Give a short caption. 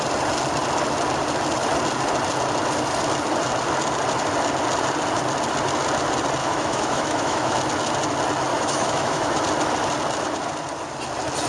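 Steady cabin noise of a Boeing 737-800 in cruise, heard from inside the cabin.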